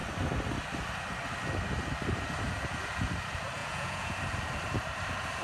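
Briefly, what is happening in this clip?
Tractor's diesel engine running steadily, with wind buffeting the microphone in irregular low gusts.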